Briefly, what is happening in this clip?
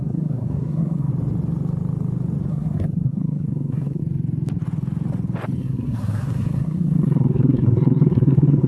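A cyclekart's small engine running, heard from on board.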